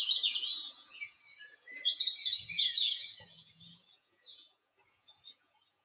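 Birdsong: a busy run of rapid high chirps and whistles that dies away after about four and a half seconds.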